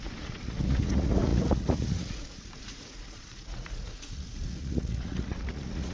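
Mountain bike rolling over a leaf-covered dirt singletrack: wind buffeting the action camera's microphone as a low rumble, with scattered clicks, knocks and rattles from the tyres and bike over the rough ground. It eases off briefly in the middle, then builds again.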